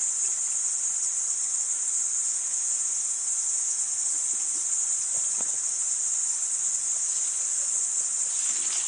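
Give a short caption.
Steady, high-pitched insect chorus droning without a break.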